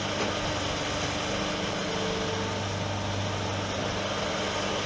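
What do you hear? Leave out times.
Skid steer engine running steadily with a low hum, over a constant hiss.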